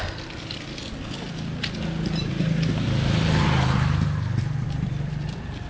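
A motor vehicle's engine passing close by, swelling to its loudest about midway and then fading.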